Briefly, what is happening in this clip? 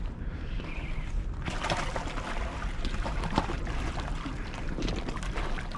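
Splashing and scraping as a hooked striped bass is reeled in and landed on a rocky bank, with many short clicks and scuffs on the rocks.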